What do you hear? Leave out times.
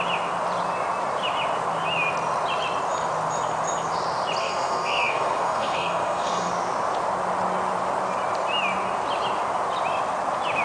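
Small birds chirping repeatedly over a steady outdoor hiss, with faint hoofbeats of a distant ridden horse on soft arena footing.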